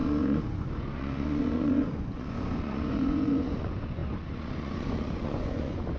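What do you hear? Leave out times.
Husqvarna dirt bike engine heard up close from the rider's helmet, revving up and dropping back again and again through the gears.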